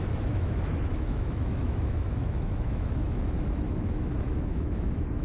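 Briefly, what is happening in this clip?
Wind rushing and buffeting over the microphone of a handlebar-mounted camera on a personal electric vehicle riding steadily along a road.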